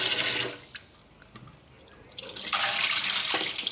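Tap water splashing into a small iron kadai of salted raw prawns in a steel sink, stopping after about a second. About two seconds in, water sloshes and pours off again as the pan is tipped and the prawns are rinsed by hand.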